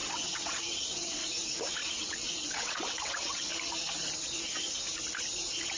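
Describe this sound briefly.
Tropical night chorus of insects and frogs calling steadily.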